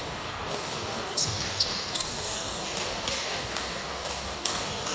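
Sports shoes squeaking briefly on a wooden badminton court floor, three short squeaks about one and a half to two seconds in, over the steady din of a large sports hall. Near the end comes one sharp tap.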